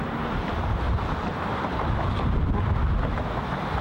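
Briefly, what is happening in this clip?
Road traffic on the Golden Gate Bridge rushing past beside the walkway, mixed with strong wind buffeting the microphone.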